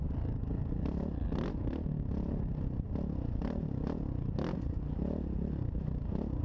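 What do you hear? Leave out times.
Kawasaki KX450F dirt bike's single-cylinder four-stroke engine running under riding load, its revs rising and falling, with many short knocks and clatter from the bike over the rough trail.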